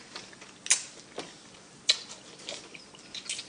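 Metal knife and fork on a ceramic plate while steak is cut: several sharp clinks and taps, spaced roughly half a second to a second apart.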